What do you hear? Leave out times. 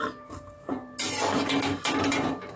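A perforated steel slotted spoon scraping along the inside of an aluminium kadai while scooping out soaked soya chunks, in several separate scrapes with pauses between them.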